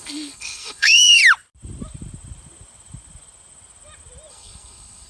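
A young child's loud, high-pitched squeal: a single shriek that rises and falls in pitch over about half a second, a little under a second in, as she plays outdoors. Quieter outdoor background follows.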